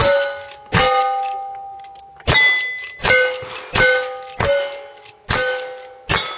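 Lever-action rifle fired about eight times in quick succession at steel targets, each shot followed by the ringing clang of the struck steel plate, the pitch changing from plate to plate. The shots come roughly every three-quarters of a second, with one longer pause of more than a second after the second shot.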